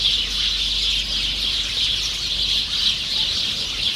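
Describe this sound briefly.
A dense, unbroken chorus of many birds chirping and calling, with no pauses.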